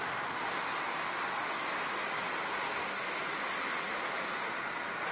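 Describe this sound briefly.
Heavy rain pouring down in a steady, loud rush.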